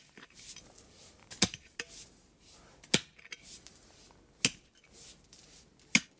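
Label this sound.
digging tool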